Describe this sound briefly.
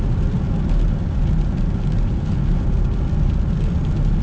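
A car driving on a wet road in the rain: a steady, unbroken rumble of tyres and engine.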